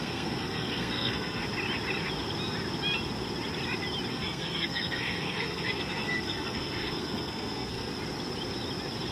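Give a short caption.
Riverside ambience: a steady high insect drone over a low even background rumble.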